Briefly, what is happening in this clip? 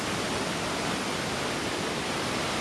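River water pouring through a concrete dam gate and crashing into churning white water below: a loud, steady rush.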